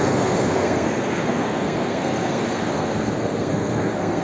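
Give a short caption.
Sea surf breaking and washing up a sandy beach.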